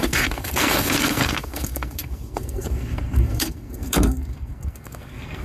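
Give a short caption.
Metal wire shopping cart rattling and clattering as it is pushed across parking-lot asphalt.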